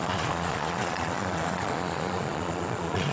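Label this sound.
grapple truck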